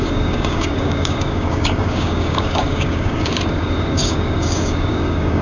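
Light clicks and scratchy rubbing of a plastic folding drone body being handled and turned over in the hands, with two short rustles near the end, over a faint steady hum.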